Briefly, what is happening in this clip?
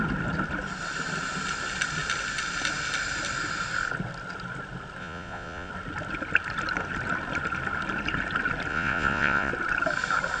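Underwater sound on a scuba dive.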